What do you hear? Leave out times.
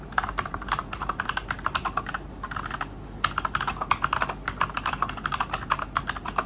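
Typing on an Ajazz K870T mechanical keyboard.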